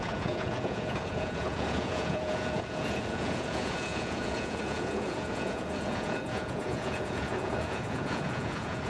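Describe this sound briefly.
Blackpool single-deck electric tram running past close by on street track: a steady rumble of steel wheels on the rails, with a faint steady whine running through it.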